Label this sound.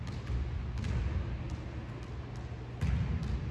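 basketball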